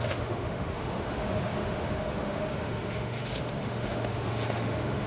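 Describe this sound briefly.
Steady low mechanical hum with a constant drone.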